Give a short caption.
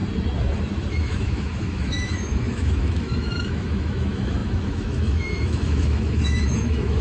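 Coal gondola cars of a freight train rolling past: a steady low rumble of steel wheels on rail, with a few sharp knocks from the running gear.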